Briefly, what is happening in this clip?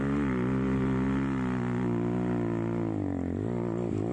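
Dirt bike engine revving hard on a steep hill climb, its pitch rising and falling with the throttle.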